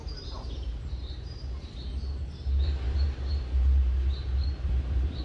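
Small birds chirping in short, repeated calls over a low rumble that swells from about two and a half seconds in.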